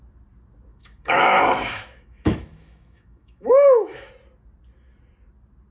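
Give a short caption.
A man belching and gasping after chugging 24 ounces of beer.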